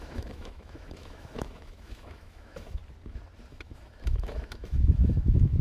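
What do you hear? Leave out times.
Mountain bike ridden over rough singletrack: tyres crunching on dirt, with clatter and knocks from the bike as it runs over roots and rocks, and a low rumble of wind on the microphone.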